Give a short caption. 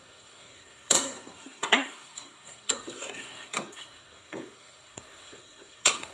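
Slotted metal spatula scraping and knocking against a black kadai while stirring grated carrots roasting in ghee. The scrapes are irregular.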